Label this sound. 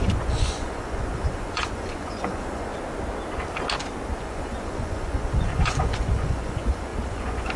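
hacksaw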